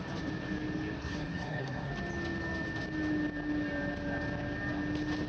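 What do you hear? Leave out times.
Scania CityWide LF CNG city bus under way, heard inside the cabin: steady engine and drivetrain hum with rumbling road noise. A whine rises slowly in pitch as the bus gathers speed, and a steady high whistle runs above it.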